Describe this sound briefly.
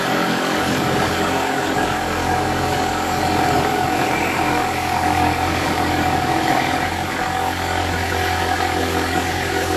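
Reciprocating saw running steadily as its blade cuts along the edge of a wooden dresser top, trimming an excess piece flush.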